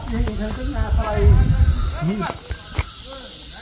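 Several people's voices talking indistinctly in the background over a steady high hiss, with bursts of low rumble like wind on the microphone.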